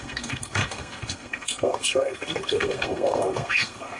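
Computer keyboard and mouse clicking in scattered, light taps, with one sharper click about a second in. A faint low voice murmurs through the second half.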